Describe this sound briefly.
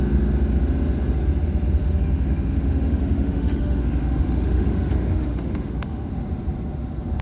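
The 2002 Silverado's 6.6 L Duramax turbo-diesel V8 running hard under wide-open throttle at highway speed, heard from inside the cab as a loud, steady engine and road rumble, with its pitch climbing early on.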